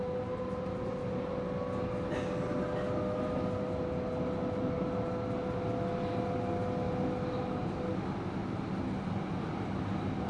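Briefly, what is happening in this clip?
Nuremberg U-Bahn DT1 train's three-phase traction drive: a steady low hum.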